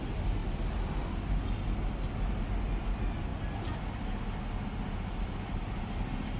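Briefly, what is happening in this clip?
Motorised sugarcane juice crusher running steadily, its rollers and gears turning with a constant low hum and rumble. A few short clinks come near the two-thirds mark.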